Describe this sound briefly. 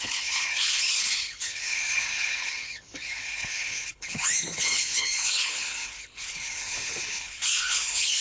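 Whiteface cockatiel chick begging, giving high raspy cries.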